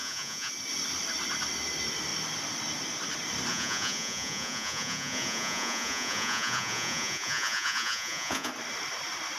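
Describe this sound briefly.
Bench grinder running while a small metal part is ground down against the wheel to make it fit through its hole.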